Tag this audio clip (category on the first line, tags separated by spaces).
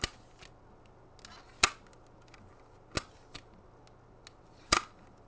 Sound effects > Objects / House appliances
case close